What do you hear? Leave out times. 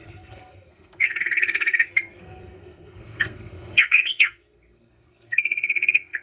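Female yellow-vented bulbul calling.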